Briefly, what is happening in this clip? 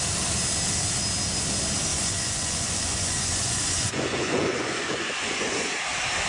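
Gulfstream business jet turbofan engines running at taxi power: a steady whine with several high held tones over the rumble.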